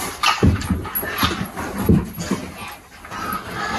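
A few faint, short thumps and rustles from a child moving on a hard floor as he kicks a cowboy hat up onto his head.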